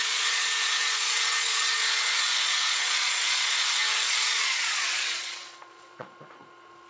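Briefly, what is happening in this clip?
Electric livestock clippers running steadily while clipping hair off a steer's rump.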